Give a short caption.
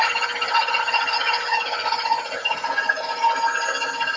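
KitchenAid stand mixer running with its flat paddle beating softened butter in the steel bowl, the motor giving a steady whine.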